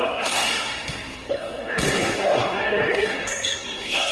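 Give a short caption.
Indoor floorball play in a large echoing gym hall: players calling and shouting, knocks of sticks and the plastic ball, and short high squeaks.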